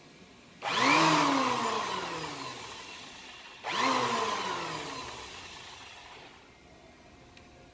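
Handheld electric planer switched on twice, about three seconds apart, without a soft starter: each time the motor jumps to full speed at once with a hard kick, then whines down in falling pitch as it coasts after the trigger is let go.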